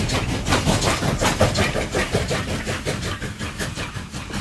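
Steam locomotive chuffing in an even rhythm of about five beats a second over a low rumble, fading away near the end.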